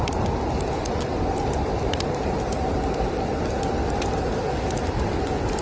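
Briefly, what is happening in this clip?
Snowstorm wind blowing in a steady low rush.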